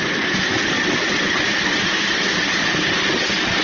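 Miniature steam train running along the track: the steady running and rolling noise of the 7¼-inch-gauge-style ride cars and locomotive, heard from a car behind the engine.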